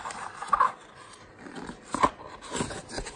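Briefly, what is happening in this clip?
Cardboard box being handled and opened by hand: irregular scraping and crackling of the flaps with several sharp clicks.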